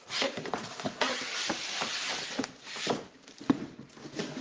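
Clear plastic film wrapped around a new printer crinkling and rustling as it is gripped and pulled, followed by a few sharp clicks in the second half.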